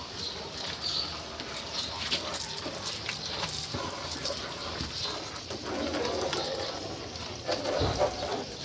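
Water hissing from a garden-hose trigger spray nozzle as it rinses soap off a scooter's body panels and floorboard, with a bird calling at the same time.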